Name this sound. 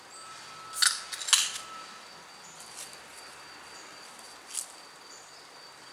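insect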